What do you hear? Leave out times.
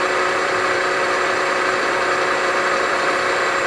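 Milling machine spindle running a small end mill through the metal of a model steam engine base while cutting a port, a steady motor whine.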